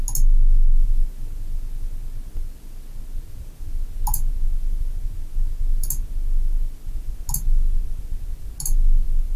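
Computer mouse clicking: five single clicks, spaced a second or more apart, over a faint low hum.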